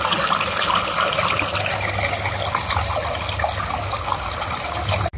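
Small waterfall in a stream, water trickling and splashing steadily over rocks; the sound cuts off suddenly near the end.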